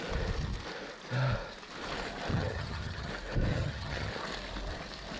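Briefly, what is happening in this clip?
Mountain bike riding through mud and puddles: tyres splashing and churning.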